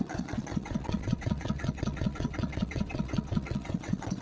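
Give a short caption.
Hebei 92 BH tractor engine running steadily at idle with an even, rapid beat, its V-belt pulley drive turning.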